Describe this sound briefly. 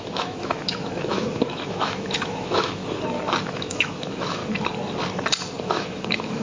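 Close-up mouth sounds of a person chewing a mouthful of rice and curry eaten by hand: irregular wet clicks and smacks throughout.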